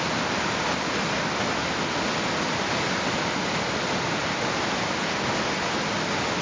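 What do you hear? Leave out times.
Loud, steady rush of white water cascading over boulders in a fast creek.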